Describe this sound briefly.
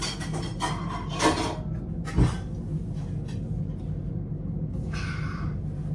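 Spoons clinking and scraping against soup bowls at a table.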